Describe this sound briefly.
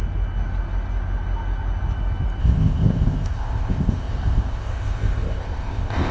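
Iveco city buses' engines running as they idle and drive past.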